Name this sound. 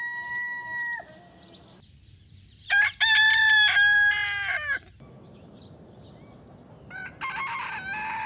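rooster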